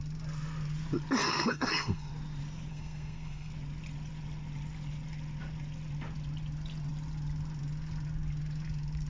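Boat engine running steadily at low speed, a constant low hum. A couple of short noisy bursts come about one to one and a half seconds in.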